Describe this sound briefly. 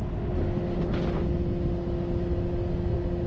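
Motorcycle engine heard on board with wind rushing over the microphone.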